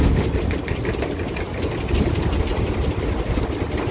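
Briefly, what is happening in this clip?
Metro station escalator running: a steady low rumble.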